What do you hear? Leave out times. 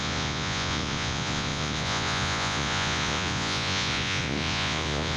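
Engines of a procession of vintage tractors driving past below, a steady mixed engine drone with no single tractor standing out.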